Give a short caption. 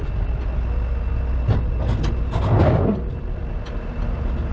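Gehl skid steer's diesel engine running as the machine drives up and onto a wooden flatbed trailer deck, over a steady low engine rumble.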